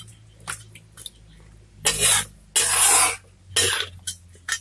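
Ladle stirring and scraping in a pan of chicken in thick gravy: a few short scraping swishes about two to four seconds in, the longest a bit under a second, with scattered small clicks between them.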